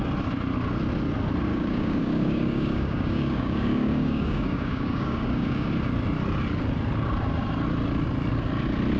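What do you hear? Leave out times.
Enduro motorcycle engine running continuously.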